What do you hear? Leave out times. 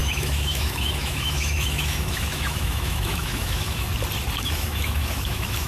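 Water trickling steadily from a small rock waterfall into a pond, with faint short high chirps now and then.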